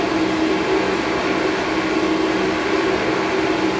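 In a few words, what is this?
gas forge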